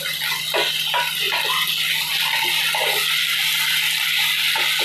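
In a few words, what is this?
frying food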